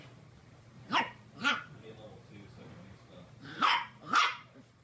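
Puppy barking: four short, high yaps in two pairs about half a second apart, the second pair louder, then one faint yap.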